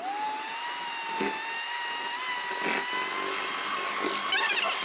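Electrolux electric hand mixer switched on at its lowest speed: the motor whirs up in pitch over the first half second, then runs with a steady whine as its beaters whisk cake batter. Two brief knocks come through the whine.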